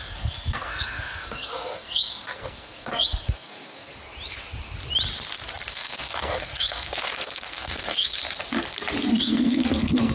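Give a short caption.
Dried red chillies and bay leaves sizzling in hot oil in an iron kadai, with the clicks and scrapes of a metal ladle stirring them, while a bird calls over and over.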